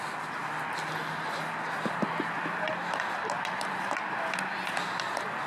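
Sharp clacks of field hockey sticks striking balls on an artificial-turf pitch, several a second from about two and a half seconds in, over a steady outdoor background noise.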